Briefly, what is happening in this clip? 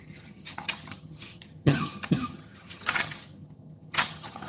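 Paper pages being handled and turned: irregular rustling.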